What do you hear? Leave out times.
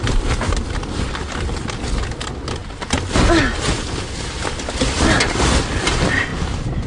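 Rain hissing, with bags and gear being handled in and around a car.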